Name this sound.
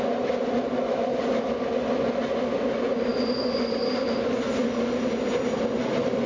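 train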